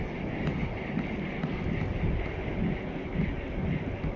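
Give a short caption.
Wind buffeting the microphone in a steady, fluctuating rumble.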